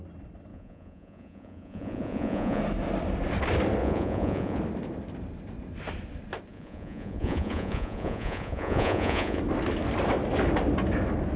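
Loud vehicle rumble that swells sharply about two seconds in, with a couple of sharp clicks and a brief drop around the middle before it builds again.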